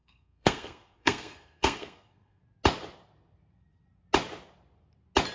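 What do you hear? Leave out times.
Handgun shots fired singly and in quick pairs, about two dozen in all.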